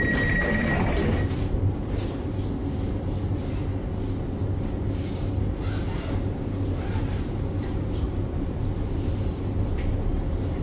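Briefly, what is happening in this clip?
Elizabeth line Class 345 train doors closing: a steady electrical hum.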